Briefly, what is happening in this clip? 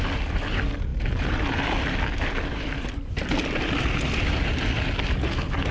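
Heavy wind buffeting and rumble on a camera microphone while riding a hardtail mountain bike fast down a dirt trail.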